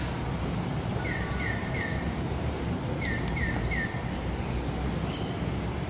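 A small bird chirping in two quick runs of three short, falling chirps, about a second in and again about three seconds in, over a steady low background rumble.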